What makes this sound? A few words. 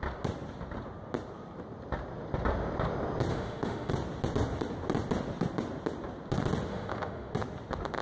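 fireworks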